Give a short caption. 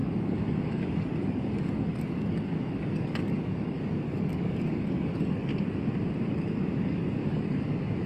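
Steady cabin noise of a Boeing 777-300ER in flight: the engines and airflow heard from inside the economy cabin as a loud, even, low rush with no change throughout.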